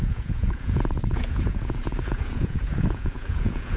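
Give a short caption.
Wind buffeting the microphone of a mountain bike ride on rough dirt single-track, with a steady low rumble from the tyres and repeated clattering knocks as the bike goes over bumps.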